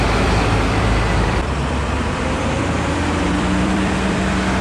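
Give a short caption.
Tractor-driven forage harvester running, chopping alfalfa and blowing it through the spout into a forage wagon, with the tractor engine droning steadily.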